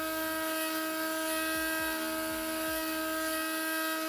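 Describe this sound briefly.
CNC spindle motor of an EcubMaker TOYDIY2 4-in-1 machine running a fine engraving bit through plywood.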